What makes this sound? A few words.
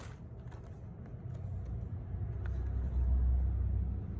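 plastic bag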